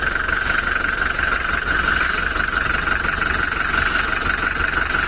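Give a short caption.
Mitsubishi L300's four-cylinder diesel engine idling steadily with its diesel clatter, running crisp and smooth after its rocker arm bushings were replaced, the valves adjusted and the injector nozzles reset. A steady high-pitched drone runs over it.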